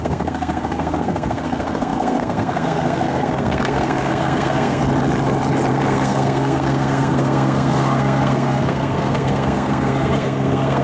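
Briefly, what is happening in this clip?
Light two-bladed helicopter running on the ground.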